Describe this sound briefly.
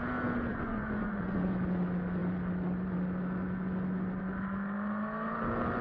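Kawasaki sportbike's inline-four engine running at high revs under a steady rush of wind.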